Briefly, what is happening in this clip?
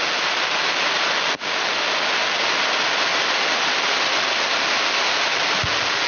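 Aerial firework shells bursting, their effects filling the air with a dense crackling hiss that swells and fades, with sharp bangs between.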